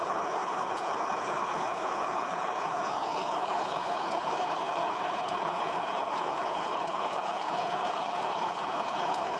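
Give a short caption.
Steady hissing rush of a handheld gas torch flame playing on a metal rear-drive hub, heating rusted, seized Allen screws so they will break loose.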